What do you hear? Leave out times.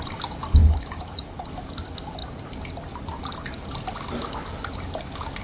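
Water dripping and trickling, with many small plops and drips scattered throughout.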